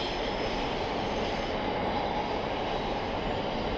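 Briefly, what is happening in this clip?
Freight train's container wagons rolling steadily across a steel-girder rail bridge, a continuous rumble of wheels on rail.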